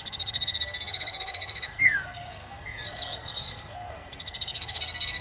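Common iora (Aegithina tiphia) singing: a fast rattling trill, then a short down-slurred whistle and a few separate notes, then the trill again near the end. This is the call that the bird is said to use to call its own name, the source of local names such as cipoh and sirdung.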